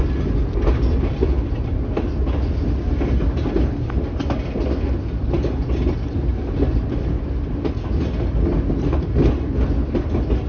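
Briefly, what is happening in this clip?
White Pass railway passenger car rolling along the track: a steady low rumble of wheels on rails, broken by frequent irregular clicks and knocks.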